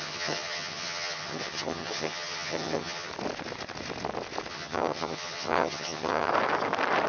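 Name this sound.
tractor engine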